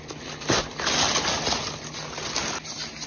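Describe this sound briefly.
Plastic masking sheet and masking tape being peeled off a car door and bunched up by hand.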